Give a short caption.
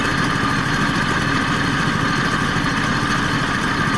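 Go-kart engines idling steadily, with no revving.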